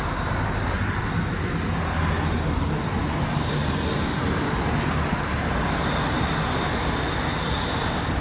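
Articulated battery trolleybus driving slowly past through street traffic: a low, steady electric hum, with a faint high whine at times.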